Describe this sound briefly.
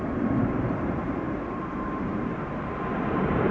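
Airbus A380's four jet engines at takeoff power as the airliner climbs out after departure.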